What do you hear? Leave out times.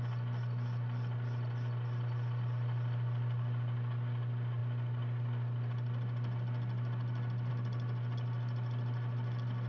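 Jet BD-1340-R metal lathe running with a steady low hum, its spindle turning a square steel block in a four-jaw chuck at slow speed while a high-speed steel bit takes a facing cut.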